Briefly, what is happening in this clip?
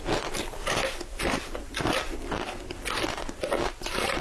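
A person biting and chewing frozen matcha ice, a dense run of crisp crunches and crackles that goes on without a break.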